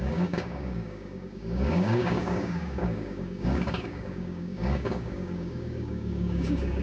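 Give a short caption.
2005 Volvo S60 2.5T's turbocharged inline-five running through a straight-piped 2.5-inch mild steel catback. It idles steadily.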